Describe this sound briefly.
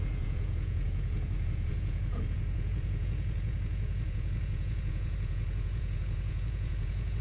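LLY Duramax 6.6 L turbo-diesel V8 heard at the tailpipe, running steadily at idle.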